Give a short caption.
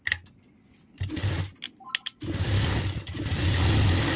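Sewing machine stitching a canvas-backed kurti neck facing, run in many short stop-start bursts as the fabric is turned around the curve.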